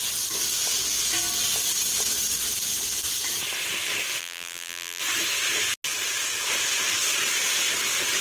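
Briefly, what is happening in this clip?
Minced chicken sizzling as it fries in hot oil in a metal pot, stirred with a wooden spatula. The sizzle is a steady hiss.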